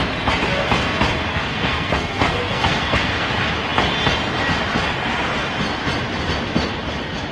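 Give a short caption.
Cement tank wagons of a freight train rolling past, their wheels clicking over the rail joints in a regular clickety-clack.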